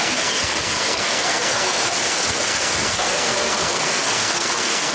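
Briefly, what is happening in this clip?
Waterfall pouring into a rock pool: a steady, loud rush of falling water.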